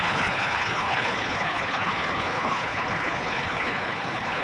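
Steady, even background hum and hiss of a model railroad club room while HO-scale trains run, with no distinct clicks or events.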